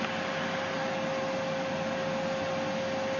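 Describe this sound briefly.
Hoover Whirlwind bagless cylinder vacuum cleaner running, with a steady motor whine over the rush of air.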